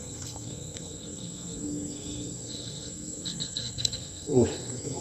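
Insects chirring in a steady high-pitched drone. A brief voice sounds about four and a half seconds in.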